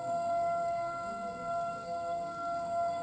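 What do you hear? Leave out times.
Several distant outdoor warning sirens, Federal Signal STH-10s and Eclipse 8s, sounding steady alert tones together at different pitches. Their overlapping notes hold steady while the loudness slowly swells and fades.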